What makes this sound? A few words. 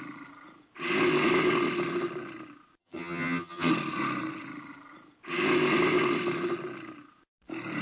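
animal roar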